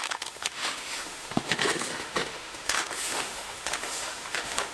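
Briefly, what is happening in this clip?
Mussels cooking in a steaming wok: a dense crackling sizzle and bubbling, with shells clattering against the wok and against each other as they are stirred. The sound breaks off briefly at a few cuts.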